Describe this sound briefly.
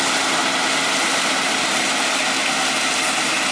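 Kubota DC-35 rice combine harvester's diesel engine and machinery running as it cuts rice.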